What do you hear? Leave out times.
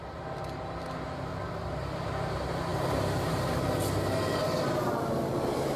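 NJ Transit Atlantic City Line push-pull train of Comet coaches passing at high speed, around 79 mph.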